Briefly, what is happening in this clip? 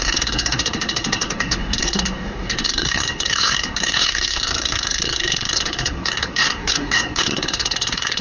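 Rear hub freehub of a Mavic R-SYS Premium wheel ratcheting: the pawls click so fast that they make a continuous buzz.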